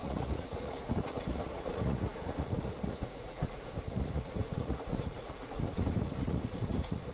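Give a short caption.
Express train running at speed, heard from on board by an open window: a steady rumble with the wheels clattering over the rail joints.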